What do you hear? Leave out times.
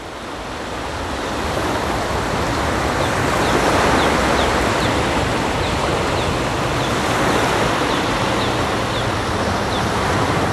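Gentle ocean waves washing onto a shallow sand and rock shore.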